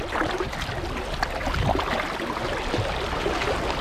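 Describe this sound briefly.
Shallow river water running around a wader's legs, with small splashes as a hooked brown trout thrashes at the surface and is taken in hand.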